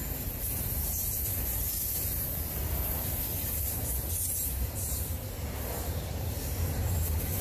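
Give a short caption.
Norfolk Southern freight train's locomotive horn blowing long blasts as the train approaches.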